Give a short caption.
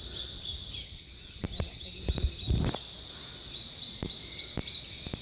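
Steady high-pitched chorus of insects.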